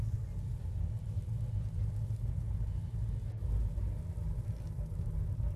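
A loud, steady low rumble with no clear rhythm or pitch.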